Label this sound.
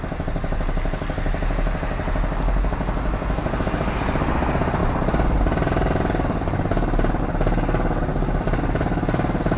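moped engine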